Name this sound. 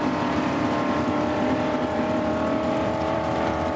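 race car engine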